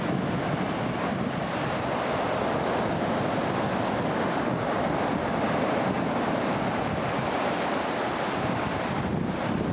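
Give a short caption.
Lake Superior waves breaking and washing over a flat rock shoreline.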